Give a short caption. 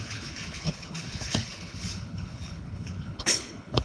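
Scattered small clicks, taps and rustles of hands handling boiled eggs and kitchen things on a table, three sharper knocks among them, over a steady low room hum.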